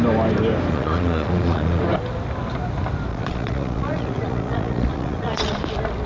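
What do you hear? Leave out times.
Golf club striking a ball on a short wedge shot.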